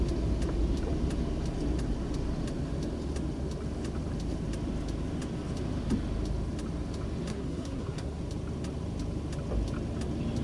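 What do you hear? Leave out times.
Car engine and road rumble heard from inside the cabin: a steady low hum while the car waits.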